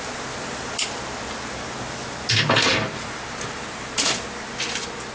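Knocks and clunks on metal as a person moves about and sits down on the steel casing of a large industrial compressor. There is a sharp click about half a second in, a loud cluster of knocks about halfway through and another knock shortly after, over a steady hiss.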